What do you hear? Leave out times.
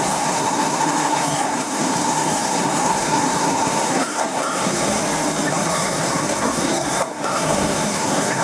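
Automatic welded wire mesh machine running, resistance-welding steel wire into mesh and winding it onto the roll.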